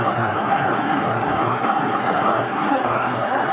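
Steady room noise: an even, constant hiss with a faint steady tone running through it, and no distinct events.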